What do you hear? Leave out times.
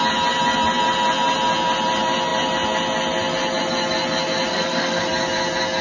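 Roomba robot vacuum running with a steady mechanical hum as it moves about the floor.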